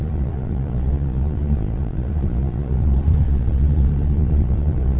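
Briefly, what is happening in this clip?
Steady low rumble of a car driving on a wet road, heard inside the cabin.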